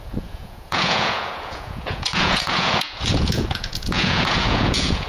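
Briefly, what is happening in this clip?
Rifle and gun shots on a shooting range firing line.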